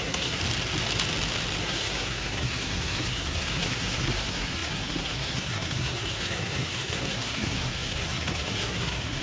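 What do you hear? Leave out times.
Torrential rain falling on a moving car's roof and windshield, heard inside the cabin as a loud, steady, dense hiss. The car's engine runs low underneath.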